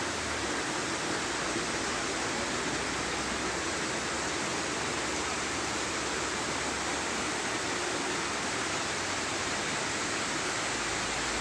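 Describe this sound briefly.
Steady rushing noise of heavy rain and muddy floodwater running over a street.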